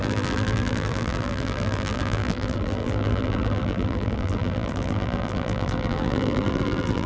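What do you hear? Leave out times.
Enduro dirt bike engines running at low revs.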